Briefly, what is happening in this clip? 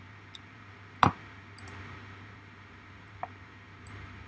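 Computer mouse clicking.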